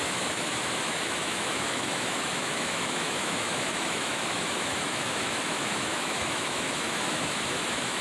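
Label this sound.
stream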